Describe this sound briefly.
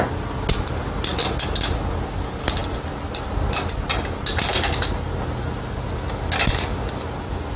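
Hand tools tightening the mounting bolts of an air-conditioning compressor on a metal accessory plate: irregular metallic clicks and a few short runs of rapid clicking.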